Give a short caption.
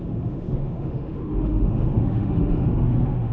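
2003 Mercedes C200 Kompressor's supercharged 2.0-litre inline-four (M271) on the move, its note swelling several times under acceleration and easing off again, over a steady road rumble.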